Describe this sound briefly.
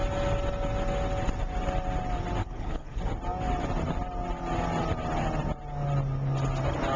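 1995 Porsche 968's 3.0-litre inline-four engine heard from inside the cabin at racing speed.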